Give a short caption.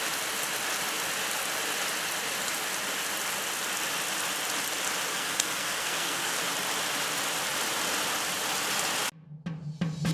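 A heavy downpour falling onto a wet, puddled farmyard: a steady rushing hiss with scattered sharp drop ticks.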